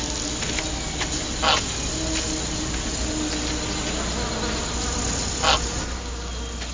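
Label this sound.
insect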